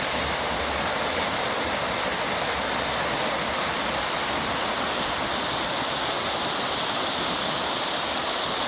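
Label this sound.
river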